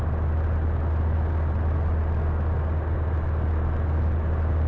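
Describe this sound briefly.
Engine and propeller of a high-wing light aircraft in flight, heard inside the cabin as a loud, steady drone with a deep low hum.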